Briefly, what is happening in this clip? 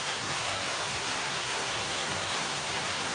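Steady heavy rain falling, an even, unbroken hiss.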